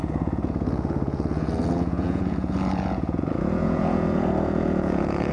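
A dirt bike's single-cylinder engine pulses at low revs while riding, then picks up to a steadier, higher note about three and a half seconds in.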